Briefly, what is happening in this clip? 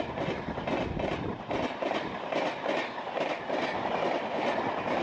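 WAP4 electric locomotive sounding its horn in one loud blast.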